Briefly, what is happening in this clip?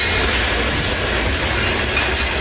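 Loaded coal hopper cars of a freight train rolling steadily past, their steel wheels rumbling and clicking over the rail.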